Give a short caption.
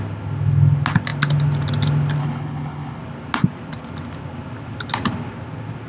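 Sparse, scattered computer keyboard keystrokes and clicks, a dozen or so spread irregularly while code is edited.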